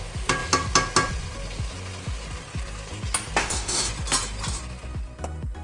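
Pumpkin and potato curry sizzling in a wok while a metal spoon stirs it, scraping and knocking against the pan in short clusters about half a second in and again around three and a half seconds in. It goes quieter near the end.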